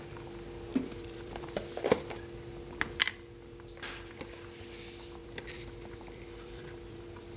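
Pindang fish broth bubbling at a boil in a wok, with a few light clicks and knocks in the first few seconds and a steady low hum underneath.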